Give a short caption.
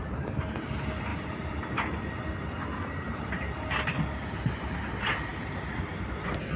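Steady low rumble of diesel earthmoving machinery, an excavator and dump trucks working at a distance.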